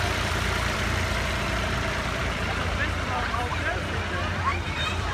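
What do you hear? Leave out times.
Slow-moving tractor and road-train engines, a steady low rumble as the parade vehicles pass one after another, with the voices of onlookers over it.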